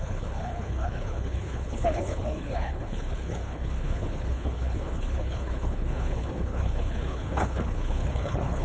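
Steady low rumble of the boat's inboard engine running slowly, under indistinct voices and chatter, with a single short click a little before seven and a half seconds in.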